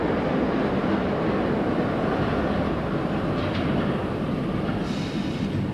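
R62A subway train pulling out of the station into the tunnel: a steady loud rumble of wheels on rails that eases slightly near the end as it recedes, with brief higher-pitched screeches about three and a half seconds in and again about four and a half seconds in.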